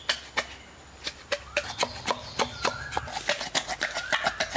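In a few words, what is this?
bamboo knocking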